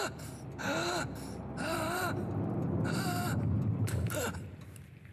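A man gasping and groaning for breath, in four ragged breaths about a second apart, some of them voiced. A couple of sharp clicks come about three and a half seconds in.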